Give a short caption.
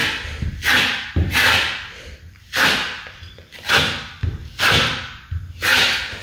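Metal putty knife spreading and smoothing wet spackle over a drywall patch.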